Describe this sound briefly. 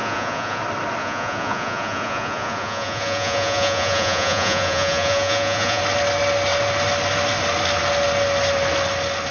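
Electric boat winch motor running under load, a steady whine that wavers slightly in pitch as it hauls the boat in by its bow cable.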